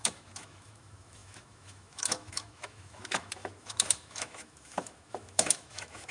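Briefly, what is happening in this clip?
A ratchet handle on a claw-type oil-filter wrench clicking in short, irregular runs as it is worked back and forth to break loose an oil filter that is done up very tight.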